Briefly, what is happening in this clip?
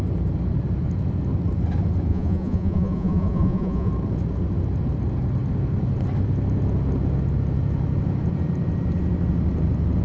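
Cummins ISL9 diesel engine of a 2010 NABI 40-SFW transit bus running under way, heard inside the cabin from the rear seats as a steady low drone.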